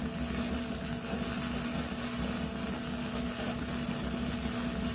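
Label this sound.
welding arc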